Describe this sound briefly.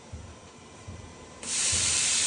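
Roders RXU1001DSHZ2 5-axis machining center giving off a loud, steady hiss while its trunnion table swings.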